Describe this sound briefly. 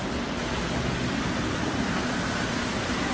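Steady outdoor street ambience.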